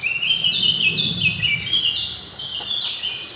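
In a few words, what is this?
stream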